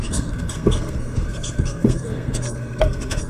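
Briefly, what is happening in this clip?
Felt-tip marker drawing straight lines on a sheet of paper: faint, scattered short strokes and taps of the tip.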